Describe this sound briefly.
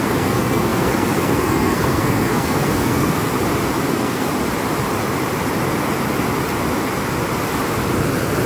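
Rough, storm-swollen surf washing in over the shallows in a steady, even rush of water.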